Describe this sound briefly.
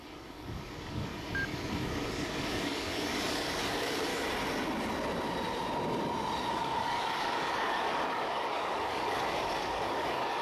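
Long freight train of container and stake wagons rolling past, wheels clattering over the rail joints, with a steady high wheel squeal throughout.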